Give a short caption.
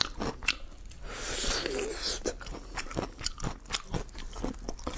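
Close-miked eating of braised pig's trotter: chewing and mouth smacks in a dense run of small clicks, with the sticky meat being pulled apart by gloved hands and a few louder swishes.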